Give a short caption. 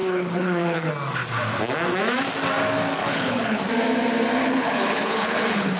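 Rally cars driven hard, engines revving with pitch climbing and dropping through gear changes and lifts.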